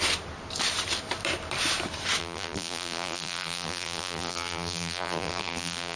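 Cardboard product box and packaging being handled close to the microphone: rustling and scraping with many small clicks, getting busier about halfway through.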